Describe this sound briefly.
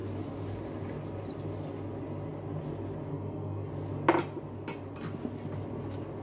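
Kitchenware sounds over a steady fan hum: a bottle, a glass measuring jug and a spatula knocking and clinking as light soy sauce is poured and the chicken is worked in a stainless steel pan.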